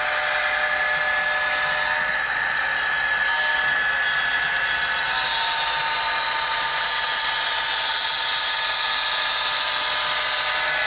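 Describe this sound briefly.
HO scale Norfolk Southern diesel locomotives with SoundTraxx Tsunami sound decoders playing diesel engine sound through their small onboard speakers: a tinny, bass-less drone with steady tones, getting louder as the train comes closer and passes.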